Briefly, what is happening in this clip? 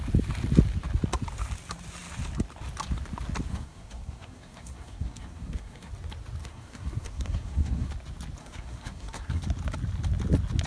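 A horse's hoofbeats on a dirt track as it is ridden along, a steady run of strikes with some low rumble in the background.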